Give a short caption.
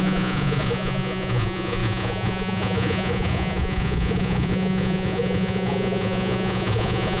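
Kawasaki inline-four superbike engine heard from the rider's seat over rushing wind.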